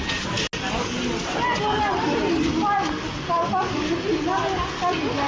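Voices of people talking over a steady street hubbub, with a brief drop-out in the sound about half a second in.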